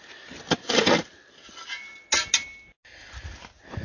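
Steel shovel blade striking and scraping against rock and gravel as it pries a loose slab of bedrock free. A few sharp metallic clinks come through, a cluster about a second in and the loudest about two and a half seconds in with a brief ring, then quieter scraping.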